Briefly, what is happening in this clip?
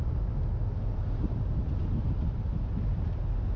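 Steady rumble of a car driving at speed, with road noise and wind buffeting the microphone.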